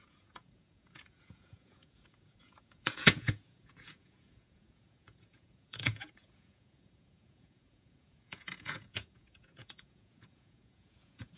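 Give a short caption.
A plastic CD jewel case being handled and opened: scattered sharp clicks and knocks of the case and its hinge.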